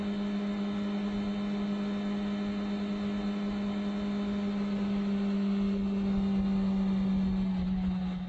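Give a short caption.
Honda CBR650R inline-four motorcycle engine running at steady high revs while riding, its note held level for most of the stretch.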